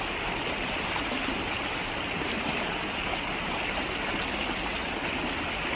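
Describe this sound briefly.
Shallow, fast-flowing stream rushing steadily over its bed.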